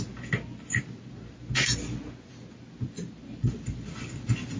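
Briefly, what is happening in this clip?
Scattered light clicks and metal taps of a screwdriver working small screws into a mini PC's metal chassis.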